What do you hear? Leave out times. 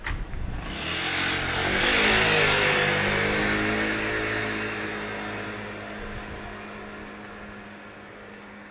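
A car passing close by and driving away.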